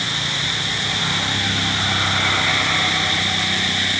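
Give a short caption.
A steady, high-pitched insect chorus drones without a break and grows slowly louder.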